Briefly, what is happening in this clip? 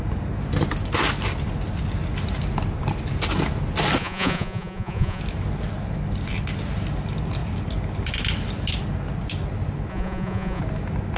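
Cardboard smartphone box being handled and opened: a cutter slitting the seal, with scattered short clicks, scrapes and rustles of the cardboard and lid. A steady low hum runs underneath.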